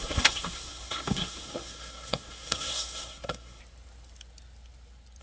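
Wood fire burning low in a traditional clay firebox beneath an iron cauldron: faint, irregular crackles and ticks from the embers, thinning out after about three and a half seconds.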